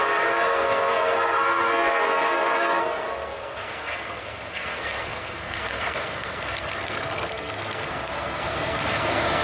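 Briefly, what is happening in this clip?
Amtrak GE Genesis diesel locomotive sounding its horn for a grade crossing.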